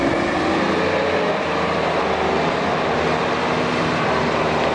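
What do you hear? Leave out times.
Komatsu WA380-5H wheel loader's diesel engine running as the loader drives with its bucket raised and loaded.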